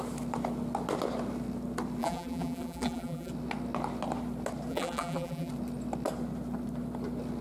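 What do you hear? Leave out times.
Baseballs smacking into leather gloves during catch play: sharp, irregular pops, sometimes two or three in quick succession, over a steady low hum.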